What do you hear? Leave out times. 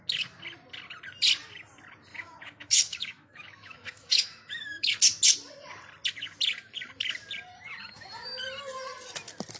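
Budgerigars chirping and squawking: an irregular run of short, sharp, high chirps, with softer chattering warbles between them.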